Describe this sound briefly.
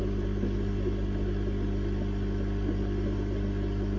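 Steady low hum of running fish-tank equipment, with the bubbling of an air-driven filter in the tank.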